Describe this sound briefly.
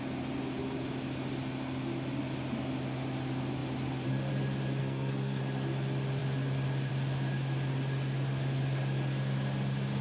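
Tunnel car wash machinery running: a steady motor or pump hum under the spinning brushes.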